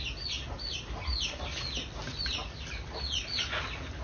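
Chicks peeping: a steady run of short, high chirps, each falling in pitch, about three a second.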